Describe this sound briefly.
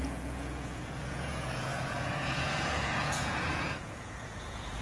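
Heavy diesel trucks pulling away and passing at an intersection, engines climbing and dropping in pitch as they shift through the gears.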